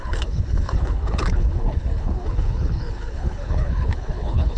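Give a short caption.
Electric motor and gearbox of a scale RC rock crawler whining as it crawls over rock, with occasional clicks and knocks from the chassis and tyres. Wind rumbles on the microphone throughout.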